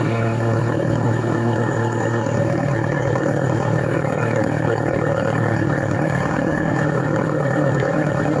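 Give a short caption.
Adler AD 4503 vacuum sealer's pump running steadily as it draws the air out of a plastic vacuum bag.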